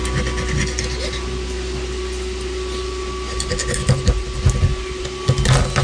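Kitchen knife cutting a raw jack fish into steaks on a wooden cutting board, the blade knocking against the board several times in the second half, loudest about five and a half seconds in.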